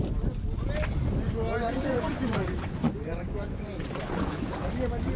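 Men's voices talking and calling back and forth over a steady low rumble of wind buffeting the microphone.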